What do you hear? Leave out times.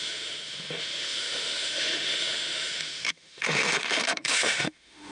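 Snowboard sliding and carving through snow, a steady scraping hiss with scattered ticks.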